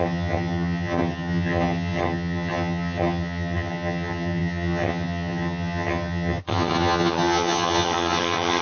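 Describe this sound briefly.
Sangiorgio S5510I front-loading washing machine at work: the drum turns with a low motor hum and light clicking.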